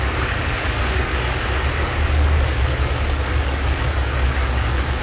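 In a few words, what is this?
simmering sauce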